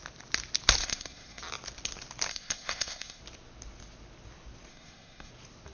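Shiny trading-card pack wrappers crinkling and tearing as hockey card packs are opened, with a sharp crackle about half a second in; the crinkling thins out and goes quieter past the halfway point.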